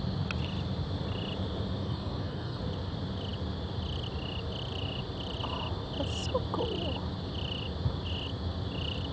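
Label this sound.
cricket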